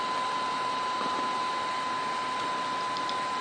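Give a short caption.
Steady low recording hiss with a thin, constant tone running through it, and two or three faint ticks late on.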